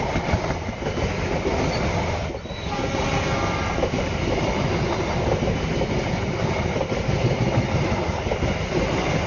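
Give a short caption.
Passenger coaches of the Argo Wilis express train rolling past close by at speed, their steel wheels clattering over the rails.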